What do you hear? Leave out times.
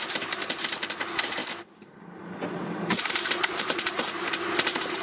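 MIG welder laying two short welds on steel.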